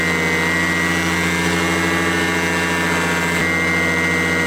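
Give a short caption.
A paramotor's engine and propeller running steadily on a ground test after the motor was fixed.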